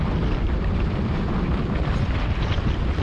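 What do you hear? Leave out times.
German Luge 115 sled running down a snow-packed toboggan track: a steady rushing rumble of the runners on snow, mixed with wind buffeting the action-camera microphone.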